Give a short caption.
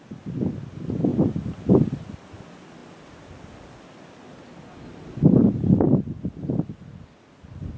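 Wind buffeting the microphone in irregular gusts: a few short bursts.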